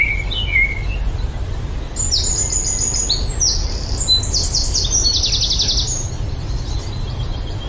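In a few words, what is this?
birds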